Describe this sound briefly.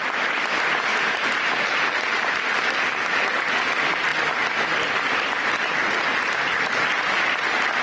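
The last of the wind band's final chord dies away into a short hush.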